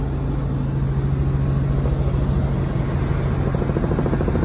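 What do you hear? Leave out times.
Helicopter in flight heard from inside the cabin.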